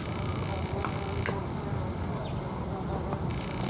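A faint low rumble with four short, sharp clicks scattered through it; the first, about a third of half a second in, is the loudest.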